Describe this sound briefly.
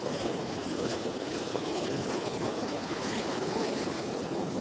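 Ocean surf breaking close to shore: a steady, unbroken wash of wave noise.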